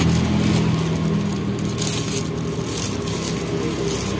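Eating sounds: crinkling of a thin plastic food glove and chewing as grilled chicken is handled and bitten. Under them runs a steady low hum.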